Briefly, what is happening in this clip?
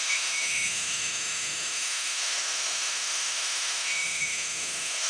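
Angle grinder with a thin cutting disc slotting a small brass piston clamped in a vise: a loud, steady, high hiss of the disc cutting metal.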